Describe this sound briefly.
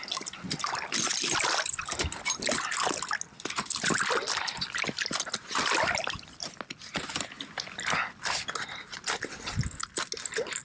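Water sloshing, splashing and dripping as a trapped otter and a steel spring trap are handled in shallow water, with irregular clicks and knocks throughout.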